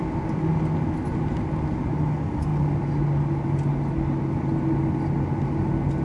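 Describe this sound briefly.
Inside the cabin of a Boeing 737-800.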